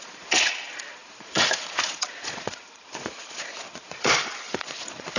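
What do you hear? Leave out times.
Long-handled forged felling axe (Maral 2, 75 cm handle, 1850 g head) chopping into a standing tree trunk.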